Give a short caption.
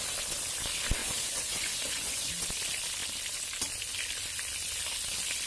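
Curry leaves, bay leaves and dried red chillies sizzling loudly in hot oil in a metal kadhai while a tempering is fried. A metal spatula stirs them, with a few sharp scrapes and taps against the pan.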